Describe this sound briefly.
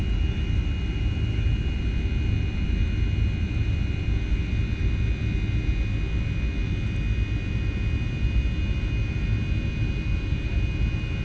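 Boeing 737-800's CFM56 jet engines running steadily as the airliner rolls along the runway, heard inside the cabin: a steady low rumble with a steady high whine over it.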